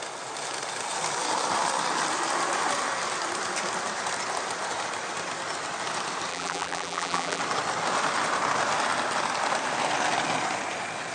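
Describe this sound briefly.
Tri-ang model train with blue-and-grey coaches running on the layout's track, a steady rattle of wheels on rail.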